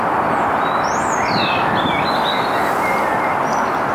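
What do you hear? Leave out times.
Steady rushing wind noise over a lakeside.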